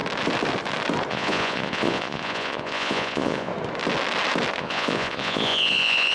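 Low-set festival fireworks bursting: a dense crackle with repeated low pops about twice a second, and a high whistle coming in near the end.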